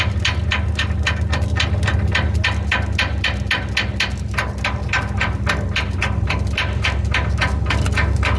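A machine running nearby: a steady low hum with an even knocking tick about four times a second.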